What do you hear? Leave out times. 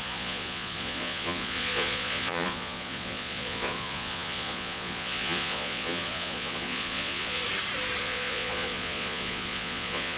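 Shrimp and sliced vegetables sizzling steadily in a nonstick frying pan, stirred and tossed with a spatula that clicks and scrapes against the pan now and then.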